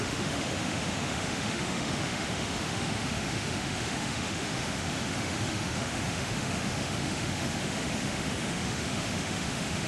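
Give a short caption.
Niagara Falls pouring over its crest: a steady, unbroken rushing of falling water.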